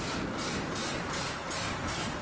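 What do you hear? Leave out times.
Ford TW-25 tractor's turbocharged six-cylinder diesel running with no exhaust fitted, so it blares straight from the open turbo outlet. A steady turbo whistle is heard.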